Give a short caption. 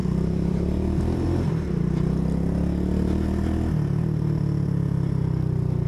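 Suzuki GN125's single-cylinder four-stroke engine running under way.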